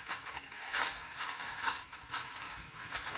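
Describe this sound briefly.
Dense high-pitched chorus of night insects, swelling and fading in pulses.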